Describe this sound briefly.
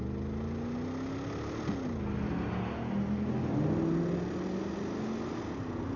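Ford Mustang Dark Horse's 5.0-liter V8 accelerating.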